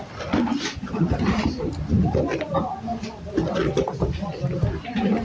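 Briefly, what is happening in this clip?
Light knocks, taps and rustles from a hollowed-out pumpkin being turned over in the hands.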